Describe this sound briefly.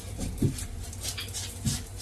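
Kitchen work: about seven light, irregular knocks and taps of utensils or dough on a hard surface, over a steady low hum.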